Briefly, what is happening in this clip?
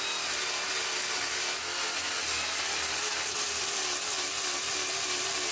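Handheld electric grinder spinning a Velcro-backed sanding disc against jujube wood. The motor whine wavers up and down in pitch as the disc is worked over the slab's rough live edge.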